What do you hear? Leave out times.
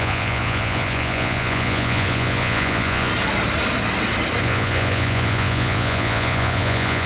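Asphalt paver finisher's diesel engine running steadily, its low hum wavering slightly.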